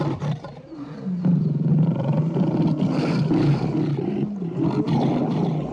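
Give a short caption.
Lion roaring: a run of loud, deep calls, one after another, each rising and falling in pitch.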